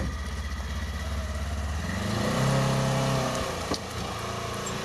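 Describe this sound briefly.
Polaris Ranger XP 1000 side-by-side's twin-cylinder engine idling.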